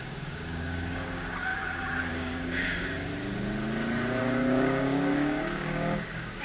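2012 Volkswagen GTI's turbocharged 2.0-litre four-cylinder, heard from inside the cabin with the car standing still: it idles, then its revs rise steadily for a couple of seconds and drop back abruptly about six seconds in.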